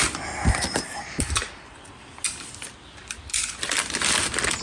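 Thin plastic packaging bag being handled and torn open, in several short crinkling, rustling bursts. A steady high-pitched buzz starts near the end.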